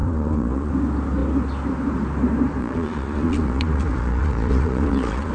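Soft, low bird calls repeated several times over a steady low rumble, with a few faint clicks.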